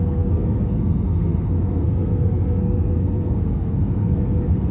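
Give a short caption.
Steady cabin noise inside an Airbus A321 in flight, with the wing's flaps extended: a loud, even rush of engines and airflow with a steady hum.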